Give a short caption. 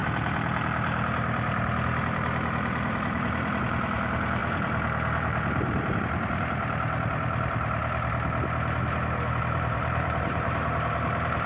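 Kioti DK4510 compact tractor's diesel engine running steadily as the tractor drives and works its front loader, its pitch rising and falling briefly a few times.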